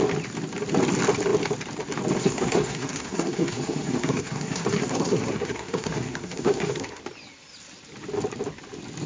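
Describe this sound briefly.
Hand-turned stone mill grinding dried corn kernels: the upper millstone rumbles and grates against the lower as it is turned, with the kernels cracking between the stones.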